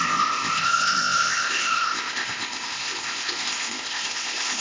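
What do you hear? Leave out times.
Model freight train running on the layout's track with a steady mechanical rattle.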